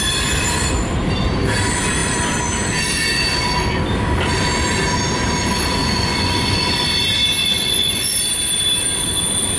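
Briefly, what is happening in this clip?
Boxcars and hopper cars of a CSX mixed freight train rolling past close by: a steady, loud rumble of steel wheels on rail.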